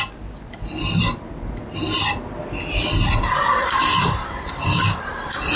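Flat hand file rasping along the rusty metal slide of a toy Beretta pistol, taking the rust off. The file strokes are faint and even, about seven of them, roughly one a second.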